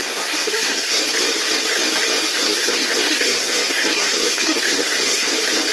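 Electric hand mixer running steadily, its beaters churning cake batter in a stainless steel bowl.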